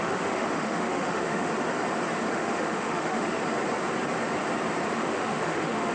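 Steady rushing air noise inside a jet airliner's cockpit in flight, an even hiss with no engine tone or breaks.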